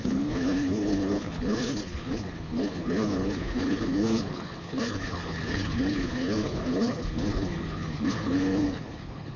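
Yamaha YZ250 two-stroke dirt bike engine, heard close up from the bike being ridden, revving up and down over and over as the throttle is worked on rough ground, its pitch rising and falling about once a second.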